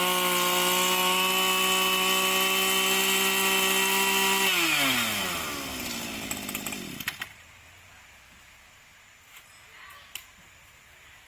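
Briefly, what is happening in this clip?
Echo 260 backpack brushcutter's two-stroke engine idling.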